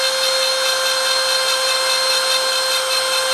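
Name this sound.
CNC router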